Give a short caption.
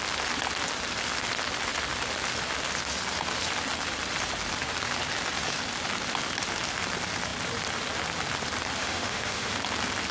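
Steady rain falling.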